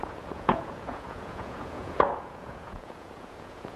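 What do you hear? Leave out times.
A tennis rally.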